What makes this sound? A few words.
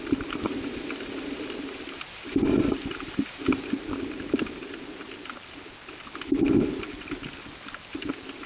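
scuba bubbles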